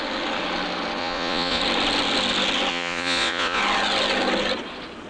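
Propeller aircraft engine droning as the plane passes overhead, growing louder over a few seconds, with a falling sweep in its sound, then cutting off abruptly near the end.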